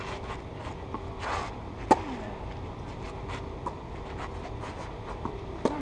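Tennis rally on a clay court: two sharp racket strikes on the ball about four seconds apart, each followed by a brief falling tone, with fainter hits from the far end of the court in between.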